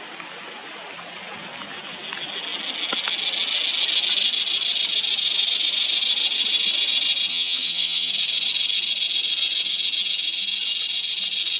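Large Australian tree cicada singing: a loud, high-pitched, continuous buzz that starts suddenly, swells over the first few seconds, then holds steady.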